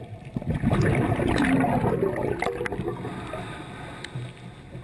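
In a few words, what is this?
diver bubbles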